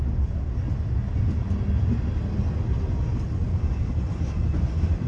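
Freight cars of a long mixed freight train rolling past close by: a steady, loud rumble of steel wheels on the rails, with some clickety-clack of the wheels over the rail joints.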